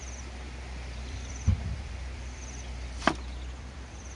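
A knife chopping pineapple: sharp knocks about three seconds in and again at the end, after a dull thump a little under two seconds in. A high, short insect chirp repeats about every second and a half.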